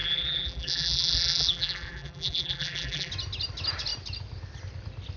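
Small birds chirping in quick high runs, with a short wavering whistle near the start and a buzzy trill about half a second in.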